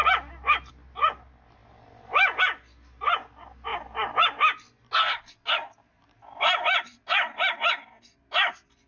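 Young puppies yapping: short, high-pitched barks in quick runs of a few at a time, with brief pauses between runs. A low hum sits under the first half and fades out about halfway.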